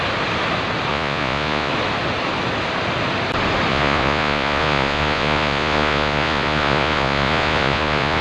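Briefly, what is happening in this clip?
Waterfall.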